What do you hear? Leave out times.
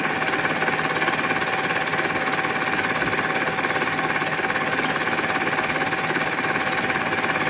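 Home-movie film projector running with a steady, even mechanical clatter and a faint hum.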